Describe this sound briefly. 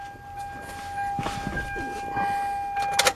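A car door clicks open and a steady warning chime sounds.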